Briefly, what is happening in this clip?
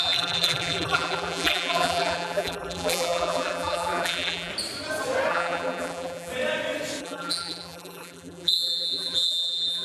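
Basketball bouncing on a hardwood gym floor during live play, with repeated sharp thuds amid players' and spectators' shouts that echo around a large sports hall.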